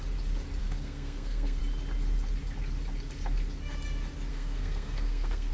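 Soft chewing and small wet mouth clicks of a person eating a cream-filled crepe roll, over a steady low hum.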